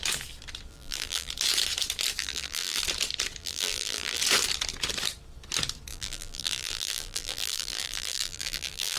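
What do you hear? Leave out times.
Plastic wrappers of 2022 Bowman baseball card value packs being torn open and crinkled by hand, in repeated bursts with short pauses between packs.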